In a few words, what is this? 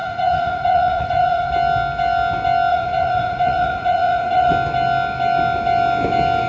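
level crossing bell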